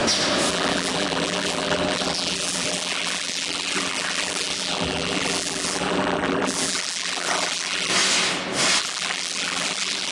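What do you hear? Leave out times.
Heat shrink tunnel running: the steady hiss of its hot-air blowers mixed with the clatter of the packing line, the hiss brightening and fading several times.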